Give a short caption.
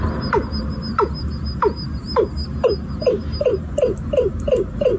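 Watercock calling.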